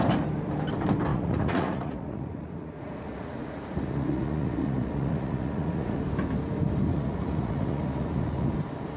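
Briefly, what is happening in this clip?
Komatsu PC400 hydraulic excavator's six-cylinder diesel engine running steadily under load as it digs and swings.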